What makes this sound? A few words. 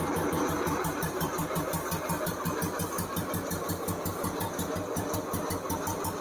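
motorcycle engine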